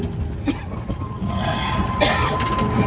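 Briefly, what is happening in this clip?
Passenger bus engine and road noise heard from inside the cabin while driving.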